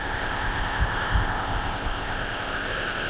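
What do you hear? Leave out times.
Car driving along a road.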